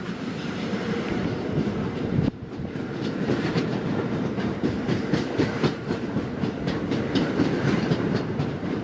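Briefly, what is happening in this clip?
R46 subway train running through the station at speed without stopping, passing close by; a loud, continuous rumble with rapid clatter of the wheels over the rail joints.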